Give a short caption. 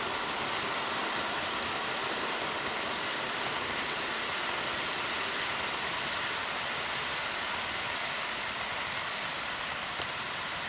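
HO scale model freight train rolling past, a long string of covered hopper cars: a steady rushing noise of the wheels running on the rails, growing a little louder as the cars pass close.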